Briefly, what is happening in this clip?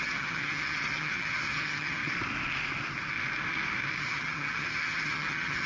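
Steady rush of wind over a bike-mounted camera's microphone, with road-bike tyres humming on tarmac at about 25 mph.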